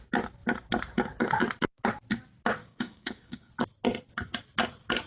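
Small plastic Littlest Pet Shop figures tapped and hopped along a hard surface: a quick, irregular run of light clicks and taps, about five a second.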